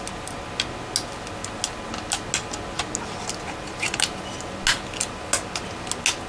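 Scattered light clicks and taps from fingers handling a small circuit board and its flex-cable connector, the loudest about four and a half seconds in.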